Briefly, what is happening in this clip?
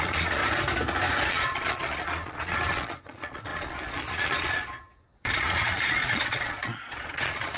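Caster wheels of an empty steel motorcycle dolly rolling over rough, pitted concrete, making a continuous rattling, gritty clatter. The clatter is the sign of a floor so rough that the dolly does not roll smoothly.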